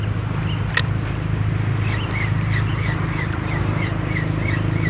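A bird calling a quick, even series of short notes, a little over two a second, starting about two seconds in, over a steady low hum, with a single sharp click about a second in.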